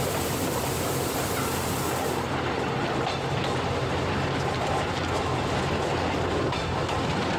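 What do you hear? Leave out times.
Narrow-gauge rack railway train running along the line, heard from the cab: a steady low hum and rumble with scattered clicks and knocks from the wheels on the track.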